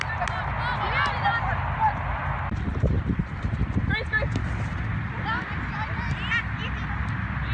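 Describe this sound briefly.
Sideline sound of an outdoor soccer match.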